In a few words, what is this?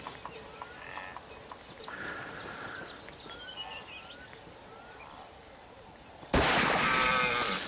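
rifle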